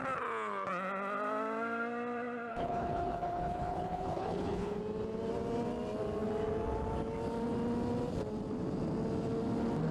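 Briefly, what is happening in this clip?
Car and sport-motorcycle engines accelerating hard in a few spliced clips: revs rise and drop back at gear changes.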